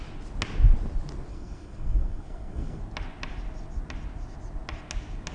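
Chalk writing on a chalkboard: irregular light taps and scratches as letters are written.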